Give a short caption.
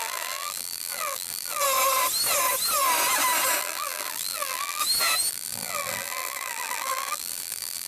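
A few knocks and clicks.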